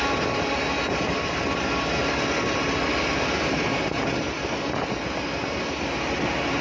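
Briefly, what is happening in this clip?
Steady, loud ship's engine-room machinery drone.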